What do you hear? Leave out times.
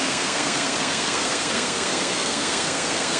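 Waterfall pouring over boulders into a pool: a loud, steady rush of falling water.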